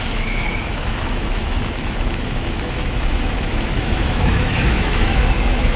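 Steady hiss of rain and car tyres on a wet road, with a low rumble of passing traffic.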